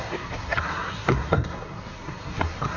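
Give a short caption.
Indistinct voices of the ride's riders, in short broken snatches, with a few sharp clicks or knocks scattered through and a low steady rumble underneath.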